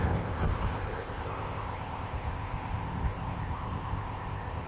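Steady road and engine noise inside a moving car's cabin, with a low hum.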